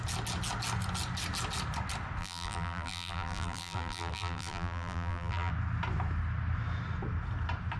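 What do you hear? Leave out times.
Hand socket ratchet clicking in quick runs as the driveshaft-to-pinion-yoke bolts on a rear differential are run down.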